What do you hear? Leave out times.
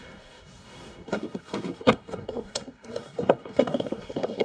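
Hands refitting a plastic oil filter housing in a Lamborghini Gallardo's engine bay: irregular rubbing, scraping and small clicks as the housing is threaded in and hand-tightened.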